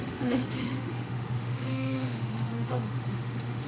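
Warehouse store ambience: a steady low hum with faint, indistinct voices of other shoppers.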